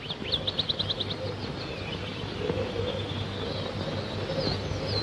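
Birdsong: a quick trill of short high chirps about half a second in, then a few scattered chirps near the end, over a low steady hum.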